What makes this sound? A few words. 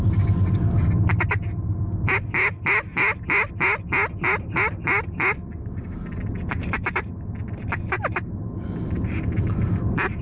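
duck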